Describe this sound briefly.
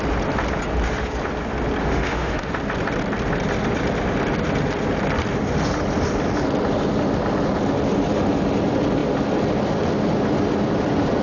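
Airbus A320 cabin noise while rolling along the runway after landing.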